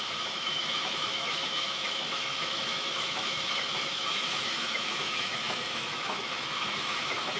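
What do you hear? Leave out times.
Large belt-driven band saw ripping a long mango wood plank lengthwise: a loud, steady hiss of the blade cutting through the wood over the running machine, with a faint high whine and small ticks.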